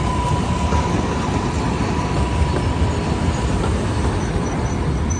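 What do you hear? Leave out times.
MBTA Green Line light-rail train rolling past on its tracks with a steady low rumble.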